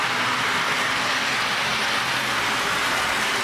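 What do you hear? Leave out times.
Lionel LionChief James O-gauge model locomotive running on its track, the electric motor and wheels on the rails giving a steady, even running noise.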